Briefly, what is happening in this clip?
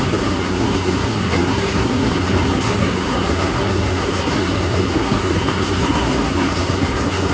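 Bulgur-milling machinery running steadily: a low motor hum under an even rushing of grain flowing through the hopper, sieve and chute.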